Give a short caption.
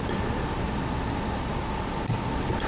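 A few sharp, isolated snips of fly-tying scissors at the hook.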